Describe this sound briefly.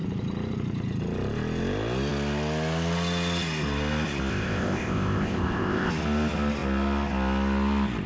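WSK 125 motorcycle's two-stroke single-cylinder engine revving hard as it is ridden close by, its pitch climbing and falling with each burst of throttle.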